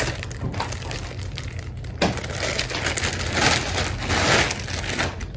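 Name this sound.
plastic bag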